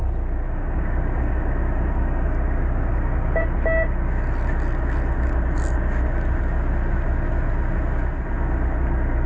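Fishing boat's engine running steadily under way, a loud even drone. A short beep sounds about four seconds in.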